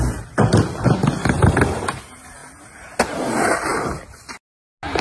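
Skateboard deck and wheels knocking and clattering on wood and concrete: a run of sharp knocks in the first two seconds, then a single sharp crack a little after three seconds.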